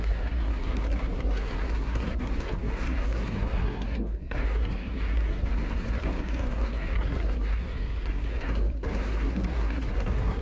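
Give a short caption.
Wind buffeting the microphone of a bike-mounted action camera, a steady loud rumble and rush, mixed with the crunch and rattle of the tyres rolling over a loose, rocky trail.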